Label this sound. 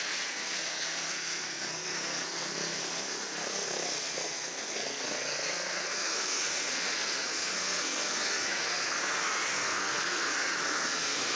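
rain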